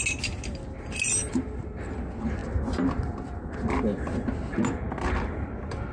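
Metal tools and engine parts clinking and knocking as a JCB 444 diesel engine is being dismantled: two jangling rattles in the first second and a half, then sharper single knocks about three and five seconds in.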